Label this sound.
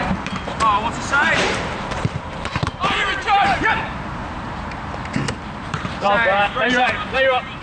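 football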